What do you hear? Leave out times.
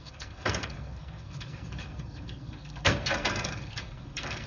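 Scattered clicks and knocks of a wire-mesh ferret cage being handled.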